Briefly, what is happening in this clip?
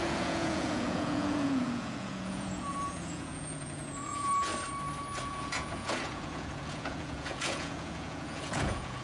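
Garbage truck engine held at a raised speed.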